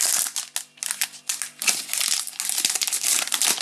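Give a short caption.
Foil wrapper of a Pokémon trading-card booster pack being torn open and crinkled in the hands, a dense run of sharp crackles.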